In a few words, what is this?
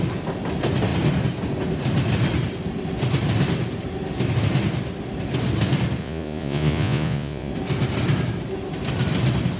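freight train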